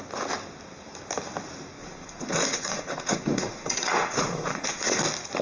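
Clear plastic shrink-wrap being worked off a cardboard box by hand, crinkling and crackling irregularly, sparse at first and busier from about halfway in.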